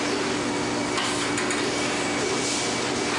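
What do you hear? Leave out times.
Webster Griffin high-speed bag palletiser and its roller conveyors running: a loud, steady machine hum and rattle.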